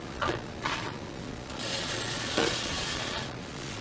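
Light knocks and rubbing as a portable butane camp stove is shifted across a granite countertop and metal kitchen tongs are picked up, with a soft hiss in the middle.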